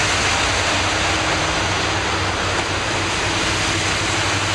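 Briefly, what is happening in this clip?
KiHa 58 diesel railcar engines idling.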